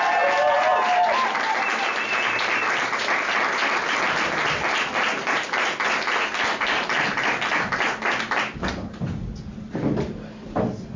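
Audience applauding, thinning out about eight and a half seconds in, after which voices and a few knocks are heard.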